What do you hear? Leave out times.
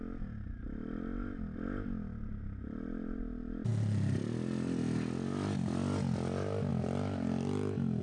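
A pit bike's 160cc YX single-cylinder engine revving up and down over and over as it is ridden, heard up close, its pitch rising and falling with each burst of throttle.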